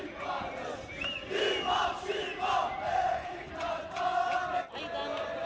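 A large crowd of young men chanting and shouting together, many voices at once with some drawn-out calls, briefly breaking off about four and a half seconds in.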